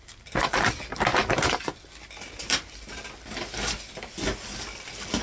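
White tissue paper rustling and crinkling as it is handled and crumpled, loudest in a burst of crinkles from about half a second to one and a half seconds in, then softer scattered rustles.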